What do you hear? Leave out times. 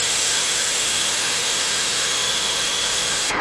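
Metal lathe running with a steady motor and gear whine while turning an aluminium bar.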